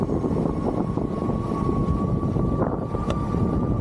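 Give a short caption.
Ovaobike MCR-M electric motorcycle under way: a thin, steady electric motor whine that rises slowly in pitch, over a heavy rumble of wind and road noise on the microphone.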